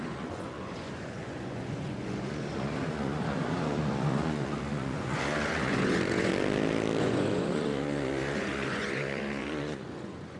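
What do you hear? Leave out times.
Dirt bike engines racing on a dirt track, revving up and dropping back again and again as the bikes accelerate and roll off. The sound changes abruptly a couple of times.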